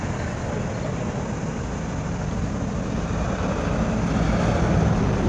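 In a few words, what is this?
vehicle engine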